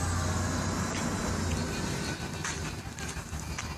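A low steady rumble that fades away a little past halfway, with a few scattered light clicks.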